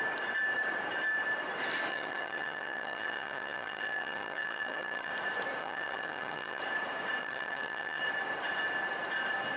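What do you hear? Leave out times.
Siemens Venture passenger train rolling along curved track, its wheels squealing in a steady high-pitched tone, with scattered clicks from the wheels passing over rail joints.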